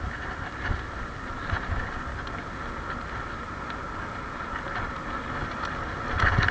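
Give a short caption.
Mountain bike rolling along an asphalt path: a steady rolling noise from the tyres and drivetrain, with a few light knocks and rattles from the bike over bumps.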